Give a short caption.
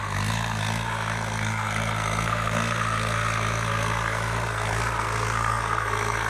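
Kubota M7508 tractor's turbocharged four-cylinder diesel working under load as it pulls a disc plow through the soil: a steady engine note with the turbo whistling above it, the whistle sliding gradually lower in pitch.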